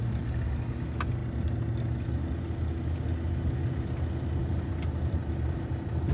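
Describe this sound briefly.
Steady low rumble of a car driving, heard from inside the cabin: engine and road noise.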